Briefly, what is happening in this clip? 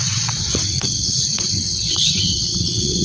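Outdoor ambience.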